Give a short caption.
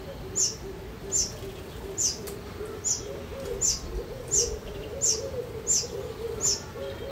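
Juvenile Diderick cuckoo begging.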